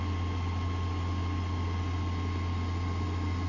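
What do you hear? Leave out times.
Truck-mounted water well drilling rig running steadily while it reams the borehole with its air hammer: an even, loud drone with a strong low hum and a thin steady high whine over it.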